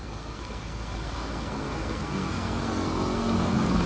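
Diesel locomotive of an approaching train, its engine hum growing steadily louder as it nears, with a faint steady high tone above it.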